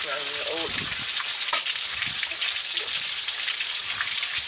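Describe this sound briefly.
Small stone waterfall fountain splashing onto rocks, a steady crackling hiss of falling water.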